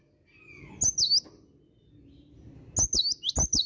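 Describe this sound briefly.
Caged cinereous tit (gelatik batu) singing loudly in repeated phrases of four to six quick, down-slurred whistled notes, with short pauses between the phrases.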